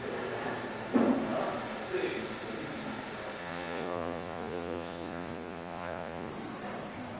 Eslite Dun-Nan B2 Art Space
record at 02 August.2008, 7pm.
An art exhibitions call "very Fun Park".
Daan District, Taipei City, Taiwan